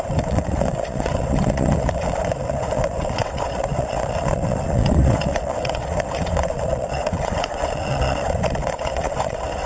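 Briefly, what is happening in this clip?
Mountain bike rolling fast over a dirt singletrack, heard from a camera mounted near the front wheel: a steady drone of knobby tyre and wind noise, with irregular low thumps and rattles as the bike hits bumps.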